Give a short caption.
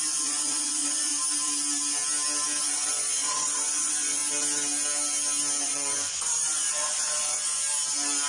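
Handheld power sander grinding the paint off the dented front fender panel, a steady motor whine whose pitch sags and recovers as it is pressed against the metal, with a few brief dips where it is eased off the panel.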